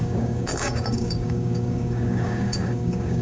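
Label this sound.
bolts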